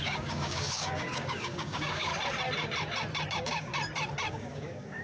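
Parrot chicks' begging calls: a rapid run of short repeated calls, several a second, from hungry chicks at feeding time. The calls thin out near the end.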